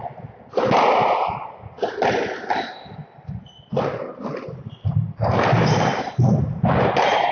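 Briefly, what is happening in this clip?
Squash rally.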